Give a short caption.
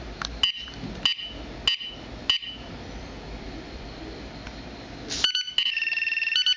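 Radar detector alert tones from a Valentine One and a Beltronics RX65 sounding together, set off by detector leakage.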